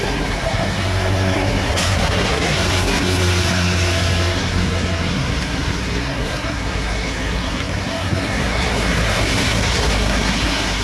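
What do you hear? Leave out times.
Street traffic on a rain-wet road: cars drive by with engines running and tyres on wet asphalt.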